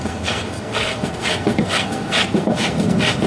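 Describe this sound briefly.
Threaded wall anchor being screwed into sheetrock with a hand-turned Phillips screwdriver: irregular gritty scrapes and small creaks as its threads cut into the gypsum and it draws down flush.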